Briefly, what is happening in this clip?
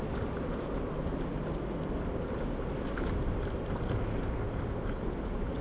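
Steady road noise from passing traffic and the scooter ride, with some wind on the microphone.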